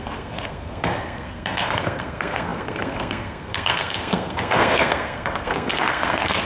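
Rustling and crinkling of an ultralight's fabric tail skin being handled, with small clicks as zip ties are worked through its sleeve around the frame tube. The noise comes in irregular bursts and gets busier from about three and a half seconds in.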